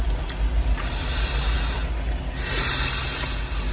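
A man chewing a mouthful of brisket and breathing out through his nose, with two long soft exhales, one about a second in and one near three seconds. A steady low rumble runs underneath.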